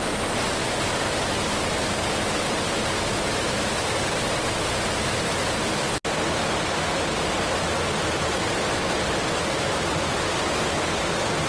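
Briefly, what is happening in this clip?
Steady rush of rainwater pouring into a berkeh (water reservoir) while rain falls.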